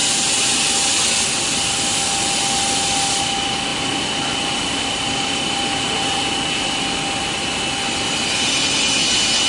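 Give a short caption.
Automatic glass loading machine running in a glass factory: a steady machine noise with a high whine, and a hiss that swells and fades in long stretches.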